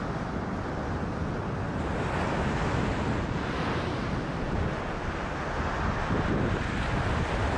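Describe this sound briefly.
Wind rushing over the microphone with ocean surf washing in.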